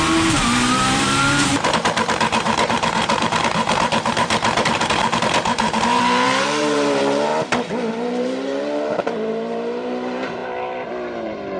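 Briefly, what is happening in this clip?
Twin-turbo Toyota MR2 drag car making a pass.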